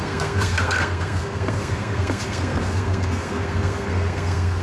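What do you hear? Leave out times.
Steady low machine hum, with a busy run of scrapes, knocks and clatter from a scraper and cloth working over a stainless steel counter and a baking tray.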